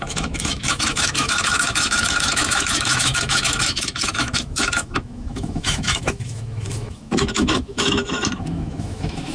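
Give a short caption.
Zinc-plated steel nuts and bolts being handled and screwed together: many sharp metal clicks and clinks as the parts touch, with stretches of quick, fine scraping as the threads spin.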